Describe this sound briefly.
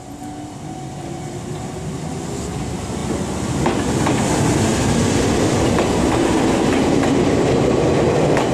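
Kobe Electric Railway electric train running past on single track.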